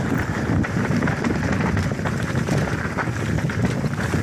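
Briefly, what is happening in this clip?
Wind buffeting the microphone of a mountain bike descending a dry, rocky dirt trail at speed, mixed with tyre noise on the ground and the bike rattling and knocking over rocks and bumps.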